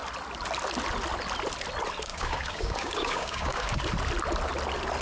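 Shallow river water running and splashing in small, irregular sploshes over a steady low rumble.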